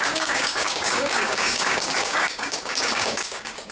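Audience applauding, many people clapping at once, the applause thinning out near the end.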